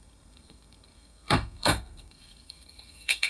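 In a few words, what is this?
mallet and chisel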